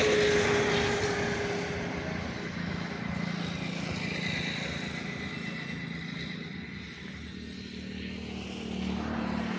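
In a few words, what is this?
vehicle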